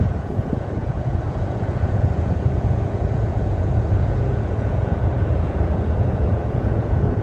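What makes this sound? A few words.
highway traffic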